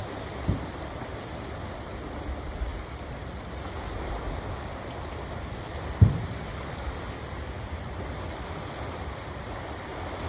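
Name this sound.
fireworks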